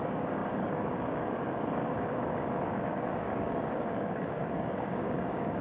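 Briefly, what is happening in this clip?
Paramotor trike's Fresh Breeze Monster two-stroke engine and propeller running steadily in cruising flight, mixed with wind rush.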